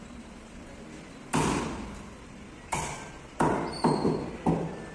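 Steel cleaver chopping through fish on a wooden chopping block: five sharp chops, the first about one and a half seconds in and the last four coming quickly, each with a short ring.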